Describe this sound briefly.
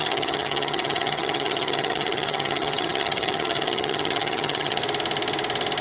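Film projector running: a steady, unbroken mechanical rattle and whir from the projector's film-advance mechanism, with no other sound over it.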